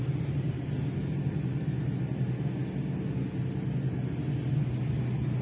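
Fishing boat's inboard engine running with a steady low drone, heard from inside the crew's sleeping berth.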